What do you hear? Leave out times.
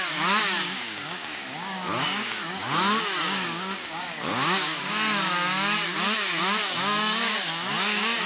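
Two-stroke chainsaw limbing a felled conifer.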